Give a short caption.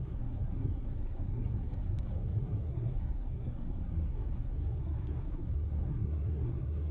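Western Star heavy rigid truck's diesel engine and drivetrain rumbling steadily while driving, heard from inside the cab as a deep drone.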